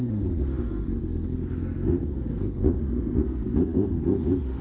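Motorcycle engine running under way, its pitch rising and falling as the throttle changes.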